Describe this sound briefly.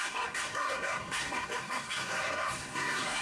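A bus engine runs loudly as it passes close, its pitch rising slightly.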